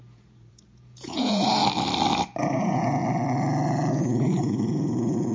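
Small dog growling in a long, drawn-out grumble that wavers in pitch, starting about one and a half seconds in after a quiet opening, with a brief break about two and a half seconds in.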